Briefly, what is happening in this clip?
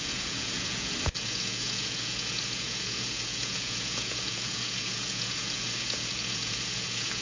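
Seasoned beef steaks searing in hot olive oil in a pan: a steady, loud sizzle.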